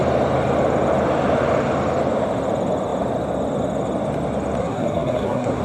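Loaded logging truck's diesel engine and tyre noise as it drives away, slowly fading as it recedes; its low engine note drops away about two and a half seconds in.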